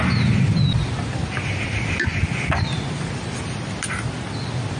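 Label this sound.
spoon and bowl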